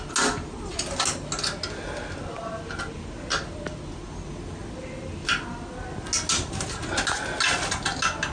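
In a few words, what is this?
pickup tool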